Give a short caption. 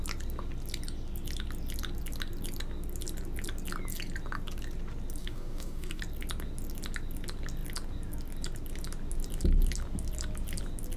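Close-miked wet mouth sounds: rapid clicks, smacks and licking as fingers are wetted at the lips for ASMR spit painting.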